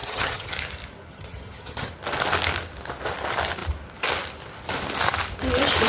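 Plastic snack packets crinkling and rustling as they are rummaged through in a cardboard box, in irregular bursts that are loudest about halfway through and near the end.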